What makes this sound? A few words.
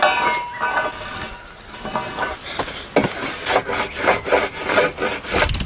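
metal pipe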